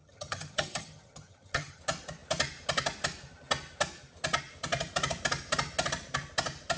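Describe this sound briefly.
1922 Fordson tractor's four-cylinder side-valve engine running with a rapid, even firing beat.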